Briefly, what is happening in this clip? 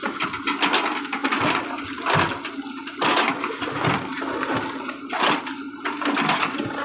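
JCB 3DX backhoe loader's diesel engine running steadily while its backhoe bucket digs into broken rock and soil, with stones scraping, knocking and pouring.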